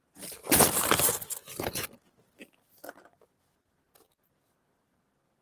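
Chunks of fire glass crunching and grating together as they are handled and set down by hand. There is one loud crunch lasting about a second and a half, then a few short, fainter scrapes.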